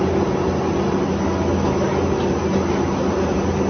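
Plastic pipe extrusion line running: a steady mechanical hum and whir as the caterpillar haul-off's chain tracks draw the PVC pipe along.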